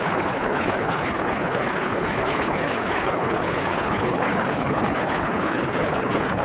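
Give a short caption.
Wind blowing across the microphone: a steady, loud rushing noise with no let-up.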